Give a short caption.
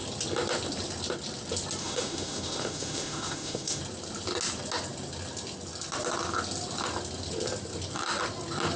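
Close-miked crunching and chewing as a person bites pieces of baked clay pot coated in powder.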